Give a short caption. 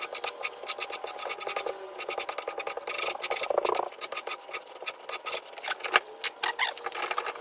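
Block plane shaving the edge of a small wooden piece down to a marked line, in quick repeated scraping strokes.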